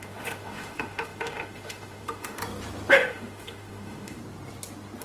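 Light clicks and taps of hands working threads through an overlocker's guides, and about three seconds in a single short, loud dog bark.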